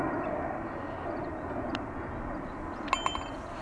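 A short putt on a golf green: the putter taps the ball about one and a half seconds in, and about a second later the ball drops into the cup with a quick rattle of clicks and a brief ringing clink, over a steady rumbling background noise.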